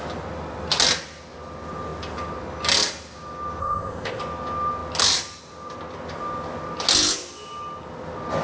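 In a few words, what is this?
impact wrench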